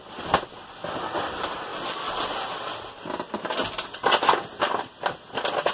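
Food packaging rustling and crinkling as it is handled: a steady rushing noise for about two seconds, then a run of sharp crackles and clicks.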